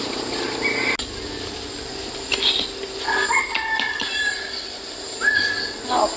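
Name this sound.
rooster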